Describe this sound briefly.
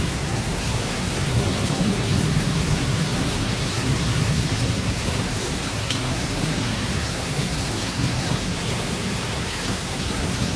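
Light, steady rain with raindrops softly hitting a window glass.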